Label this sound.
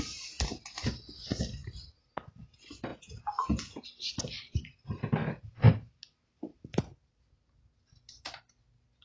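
clicks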